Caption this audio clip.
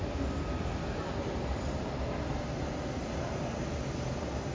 Soundscapes > Urban
Nationaltheatret Train Station Ambience
This is an audio recording of the ambience of Nationaltheatret railway station in the city centre of Oslo. The recording was made on an iPhone SE using the built-in internal microphone.
announcement, station